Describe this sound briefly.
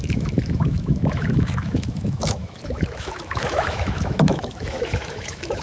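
Water lapping and slapping against a sit-on-top kayak's hull as it moves across open lake water, with small irregular knocks and splashes.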